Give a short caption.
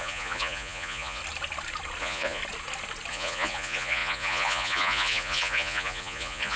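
Water sloshing and splashing in a plastic gold pan as it is swirled and dipped in shallow stream water, washing gravel out over the riffles.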